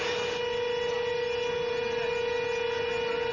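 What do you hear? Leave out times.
Intermediate-frequency induction melting furnace whining at one steady pitch with its overtones as the coil heats a charge of metal.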